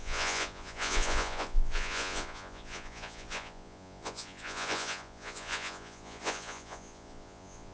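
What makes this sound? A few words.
metal fittings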